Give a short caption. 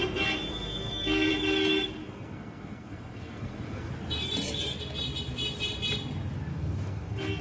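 Street traffic.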